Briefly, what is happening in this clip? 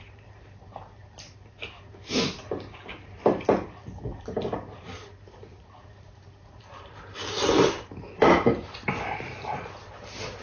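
A person eating beef marrow soup and rice with the hands: chewing and wet mouth smacks, with scattered small clicks of fingers and food on a plate.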